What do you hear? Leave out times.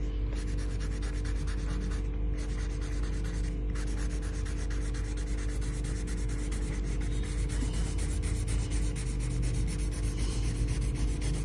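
A colouring tool scribbling on paper in rapid, continuous back-and-forth strokes, pausing briefly a few times. A steady low hum runs underneath.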